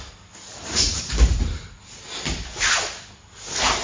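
A man's body and clothing moving on a training mat during repeated sit-out drills: short swishes about once a second, and a couple of dull thumps as he shifts his weight and lands on the mat.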